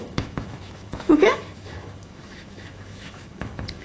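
Chalk writing on a chalkboard: a string of short taps and scratches as letters are written.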